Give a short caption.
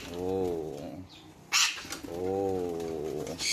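Orange-winged Amazon parrots giving several short, harsh squawks, untamed birds that are still aggressive, with two longer, lower, wavering calls in between.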